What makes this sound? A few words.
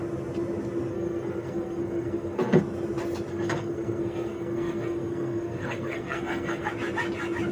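arc welding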